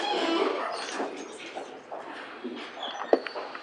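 Indistinct low voices in a large reverberant room, trailing off after about a second and a half into quiet room noise with a few light clicks and one sharp knock about three seconds in.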